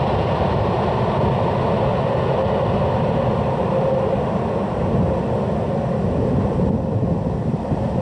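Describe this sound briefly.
Twin-engine jet airliner passing low overhead on approach.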